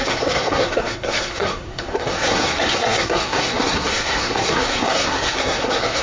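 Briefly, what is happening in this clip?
Chiffon cake batter being mixed by hand in a bowl.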